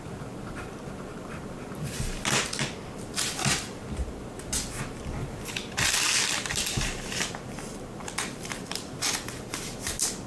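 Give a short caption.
Trading cards, a pen and plastic card holders being handled on a tabletop.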